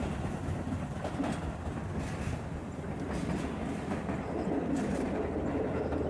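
Tobu Railway local electric train pulling away from the station and rolling past, a steady rumble with a few sharp wheel clacks over rail joints.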